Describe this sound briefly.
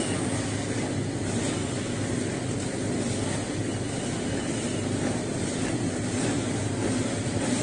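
Several small racing motorcycle engines running and being revved, with quick throttle blips, as the bikes pull away one after another.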